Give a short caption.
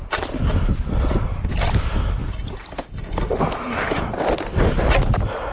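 Wind buffeting the microphone, with crunching and knocking from someone moving about on snow-covered ice.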